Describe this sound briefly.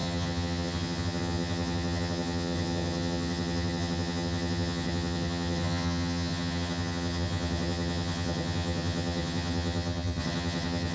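Brand-new Saito FG-30B 30cc single-cylinder four-stroke gasoline model-aircraft engine being spun in a few short bursts by a hand-held electric starter.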